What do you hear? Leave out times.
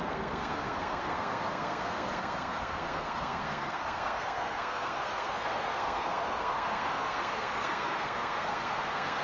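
Jet airliner engines running loud and steady, a broad roar with a faint high whine that slowly falls in pitch.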